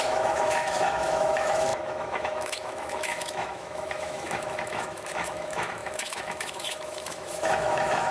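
Meat grinder running with a steady whine. From about one and a half seconds in, dense crackling takes over as the auger crushes crisp, hollow fuska (pani puri) shells, and the whine grows louder again near the end.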